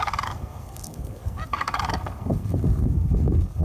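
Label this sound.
crane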